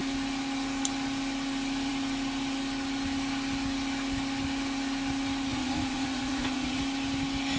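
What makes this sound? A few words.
hum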